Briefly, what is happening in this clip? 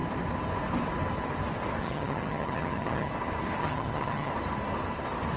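ChME3 diesel-electric shunting locomotive running as it moves slowly along the track.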